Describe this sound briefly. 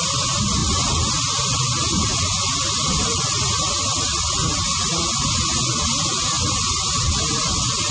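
Airless paint spray gun hissing steadily as it sprays a mist coat onto new plaster, with a steady high tone under the hiss.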